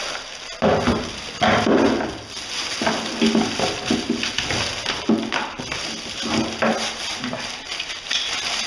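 Clear plastic bag crinkling and rustling as a new handheld vacuum cleaner is unwrapped by hand, with two louder bumps about a half and one and a half seconds in.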